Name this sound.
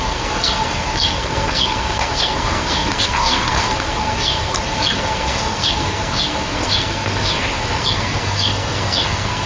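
chirp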